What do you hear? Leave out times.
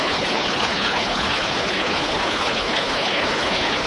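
Small waterfall cascading over rocks into a stream, making a steady, even rush of falling water.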